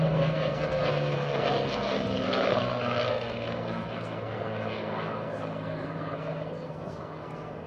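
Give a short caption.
Single-engine piston propeller aircraft flying past overhead.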